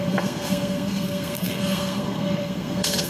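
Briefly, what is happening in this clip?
A steady low hum.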